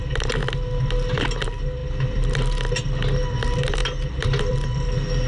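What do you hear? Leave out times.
Bobcat E10 mini excavator's diesel engine running steadily with a constant hydraulic whine, while irregular metallic clanks and knocks come from the machine working at a palm stump.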